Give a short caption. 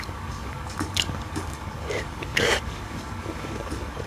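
A person chewing a mouthful of curry chicken close to the microphone, with soft wet mouth clicks.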